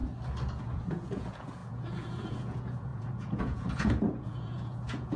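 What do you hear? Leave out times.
Goat kids bleating.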